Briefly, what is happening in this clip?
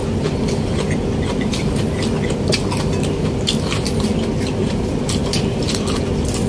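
Close-miked eating sounds: chewing and wet squelches as fingers handle braised pork adobo and lettuce, with scattered small clicks and snaps, over a steady low hum.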